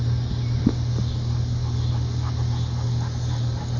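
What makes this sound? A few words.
lawn sprinkler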